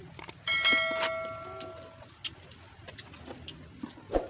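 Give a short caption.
Eating by hand from a platter: small clicks and taps of fingers picking food off the dish.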